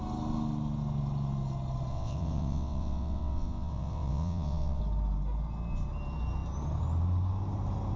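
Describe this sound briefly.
Fire truck on an emergency run.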